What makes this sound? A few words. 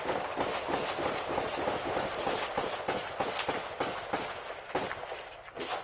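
gunfire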